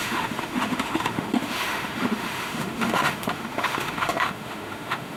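Irregular small clinks and knocks of metal camp gear being handled at a gas camp stove, the loudest about two and a half seconds in, dying away near the end.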